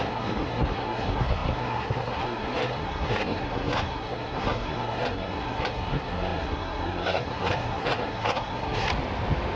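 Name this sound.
hand filing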